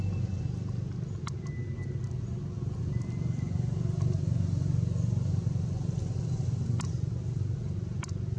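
Steady low hum of a running engine, with a few sharp clicks.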